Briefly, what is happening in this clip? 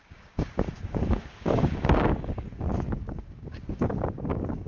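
Wind gusting over the microphone in uneven bursts, over the wash of small waves breaking on a shingle beach.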